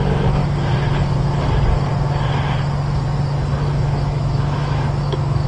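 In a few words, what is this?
insects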